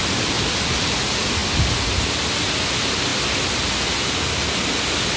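Heavy rain pouring down steadily on leaves and water: a dense, even hiss of downpour.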